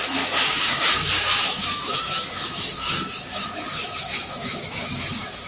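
Hands scooping and pressing damp, coarse ground rice flour over a coconut-and-jaggery filling in a small bowl, a soft, irregular gritty rustling of rubbing strokes.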